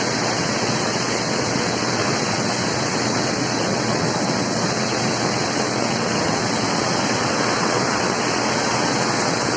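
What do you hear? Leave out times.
Mountain stream rushing over rocks, a steady noise of water.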